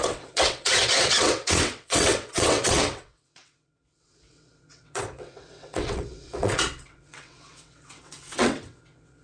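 Cordless drill-driver run in short bursts, driving the last bolts into a chicken plucker's metal base, with knocks and rubbing of the parts being handled. The sound cuts out completely for a moment about three seconds in.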